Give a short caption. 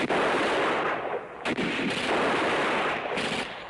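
A sustained firefight.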